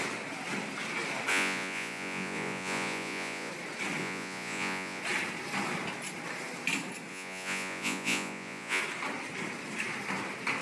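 Multi-spindle automatic transformer coil winding machines running: a steady high whir with frequent clicks and clacks, and a few sharper clacks about seven to eight seconds in.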